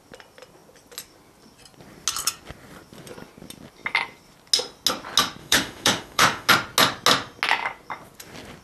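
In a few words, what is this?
hammer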